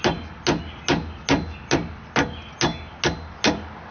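Small hammer tapping repeatedly on side cutters gripping the cotter pin at the centre of a Jeep Wrangler's front hub, working the pin out: about nine sharp metal-on-metal taps, a little over two a second, evenly spaced.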